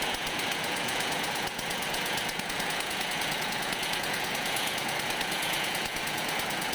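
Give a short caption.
Multi-head computerized embroidery machine running, its needle heads stitching in a rapid, steady clatter.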